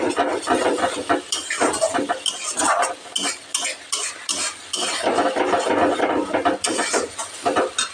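Steel spatula stirring and scraping thick spice paste around a metal kadai, with irregular scrapes and clinks against the pan. The paste is being fried down in oil until it dries.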